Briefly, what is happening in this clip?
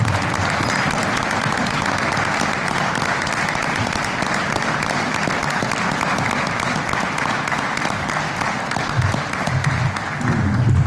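A large assembly of delegates applauding steadily, the applause electing the only candidate by acclamation.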